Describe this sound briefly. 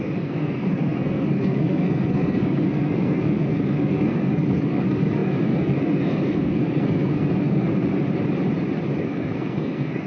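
Jet airliner's engines and wheels rumbling, heard inside the cabin during the landing roll on the runway.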